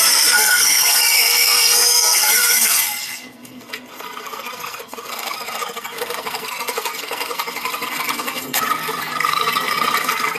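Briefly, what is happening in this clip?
Festool plunge-cut track saw running along its guide rail and cutting through a walnut slab, a loud, steady cutting noise whose pitch wavers under load.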